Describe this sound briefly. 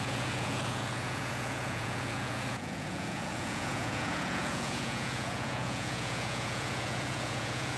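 Jacobs seven-cylinder radial aircraft engine running on a test stand, turning a two-blade propeller with a loud, steady low drone.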